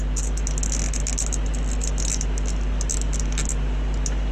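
Small plastic model-kit parts clicking against each other in the fingers as a part that won't quite fit is pushed onto its pegs: a run of small, quick clicks, busiest in the first second or so, over a steady low hum.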